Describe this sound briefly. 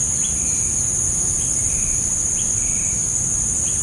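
Steady high-pitched drone of crickets and cicadas.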